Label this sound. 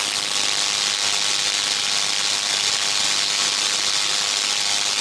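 paramotor engine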